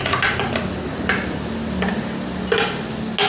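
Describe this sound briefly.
Metal spoon clinking, tapping and scraping against a plastic blender jug and a plastic strainer as wet blended pandan leaf pulp is scraped out and pressed through. Irregular clicks and knocks, a few with a short ring.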